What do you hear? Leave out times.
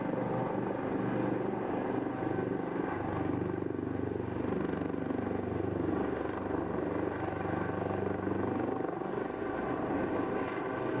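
U.S. Coast Guard HH-65 Dolphin helicopter flying close by, its rotor and turbine engines running steadily, with several steady tones over the rotor noise.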